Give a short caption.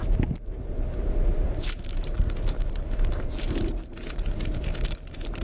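Close-miked eating sounds: fingers squishing and mixing chicken biryani rice, with wet crackles and many small clicks.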